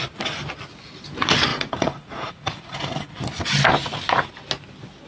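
A sheet of drawing paper being handled, lifted and shifted on a table, rustling and scraping, with two louder rustles about a second and a half and four seconds in.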